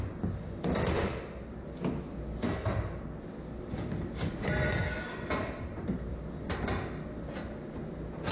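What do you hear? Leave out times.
Steel square-tube frame being pushed and shifted by hand: a string of irregular metal clanks, knocks and scrapes, some ringing briefly.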